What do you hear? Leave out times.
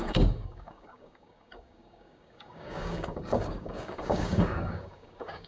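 Carbon/kevlar canoe hull knocking and scraping against rock as it is carried through a tight gap between boulders.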